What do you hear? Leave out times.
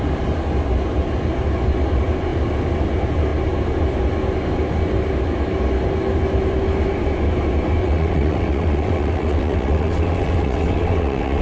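Running sound inside a Hankyu 6300 series electric train car at speed.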